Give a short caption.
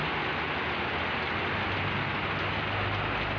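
Heavy rain pouring steadily onto a wet concrete yard, a dense even hiss of drops.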